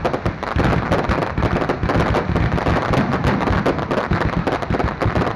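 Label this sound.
fireworks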